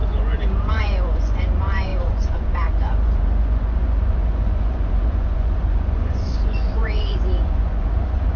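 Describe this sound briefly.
Cabin noise of a gas Class A motorhome cruising at highway speed: a loud, steady low rumble of engine and road.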